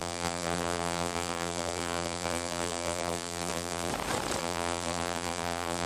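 Cabin noise inside a BAe Avro RJ85 rolling out on the runway after landing: a steady rush of its four turbofan engines, airflow and wheels on the tarmac.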